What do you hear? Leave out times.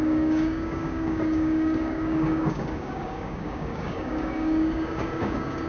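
Sotetsu New 7000 series electric train running, heard from on board: the whine of its early Hitachi GTO-VVVF inverter and traction motors climbs slowly as the train gathers speed, breaking off briefly a few times, over a steady rumble of wheels on rail. Rail joints click now and then.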